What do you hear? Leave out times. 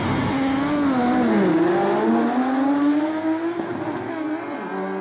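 Drag racing car engines accelerating hard down the strip.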